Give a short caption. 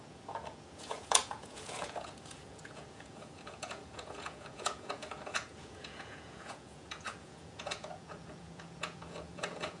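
A screwdriver turning a screw in the metal bottom cover of a Kenmore 158.1030 sewing machine, making irregular small clicks and ticks.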